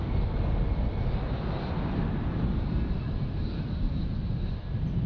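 Distant Cessna Citation Longitude business jet rolling out along the runway after landing. Its twin rear-mounted turbofans give a steady rush with a faint high whine.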